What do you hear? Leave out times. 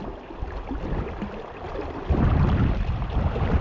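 Wind buffeting the microphone over the steady rush of flowing brook water.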